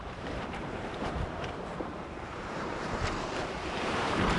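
Surf washing on the shore and wind buffeting the microphone, the wash swelling louder a little before the end, with a few short sharp crackles.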